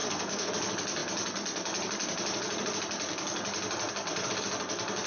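A Robert W. Paul 'Century' 35mm film projector mechanism of 1900, with its three-slot intermittent wheel, hand-cranked with film running through it: a loud, rapid, even clatter that starts abruptly a moment in and keeps a steady pace.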